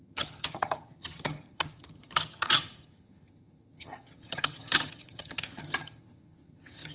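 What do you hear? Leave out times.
Tearing and crackling as a broken iPad Pro's cracked display is pulled away from its adhesive, in three bouts of rough bursts.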